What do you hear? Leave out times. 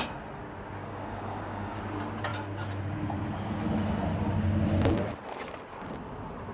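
Scattered small metal clicks and knocks of hand tools working in a car's engine bay.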